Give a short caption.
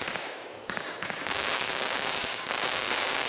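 Crackling Crescendo, a 500-gram, 49-shot consumer firework cake, firing continuously: a dense, unbroken crackling from its crackling shells.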